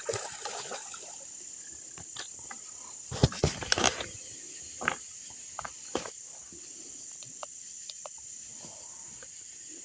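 Steady high-pitched chorus of night insects, likely crickets, with scattered handling clicks and rustles, loudest in a cluster of knocks about three and a half to four seconds in.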